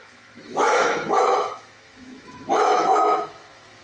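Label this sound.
dog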